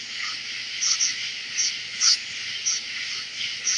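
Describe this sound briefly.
Night chorus of katydids, crickets and frogs blended into one sound.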